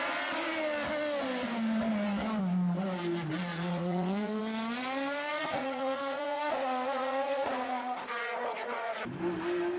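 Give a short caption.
Race car engines on a hillclimb: several cars in turn pull hard out of hairpins and brake back down for the next, revs climbing and dropping sharply through quick gear changes.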